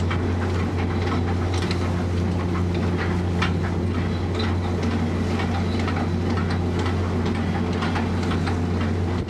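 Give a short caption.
Steady low drone of a passenger ferry's diesel engines heard from the open deck, with wind crackling on the microphone.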